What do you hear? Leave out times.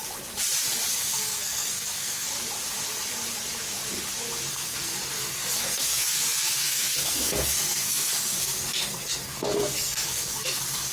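Stir-frying in a carbon-steel wok: a steady sizzle of noodles, bok choy and meat frying over the flame, swelling louder when the food is tossed.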